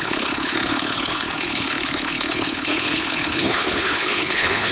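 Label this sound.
engine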